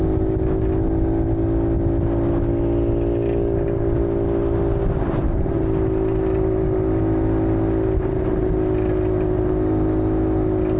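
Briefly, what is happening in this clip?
Rex TT 150cc motorcycle engine running under way at a steady road speed, its pitch stepping up or down a few times as the speed changes.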